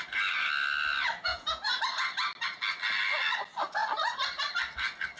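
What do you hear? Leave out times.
Fowl-like clucking.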